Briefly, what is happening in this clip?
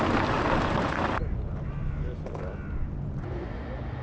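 Car engines running at low speed in a car park, with people talking in the background. The sound cuts abruptly several times between short takes.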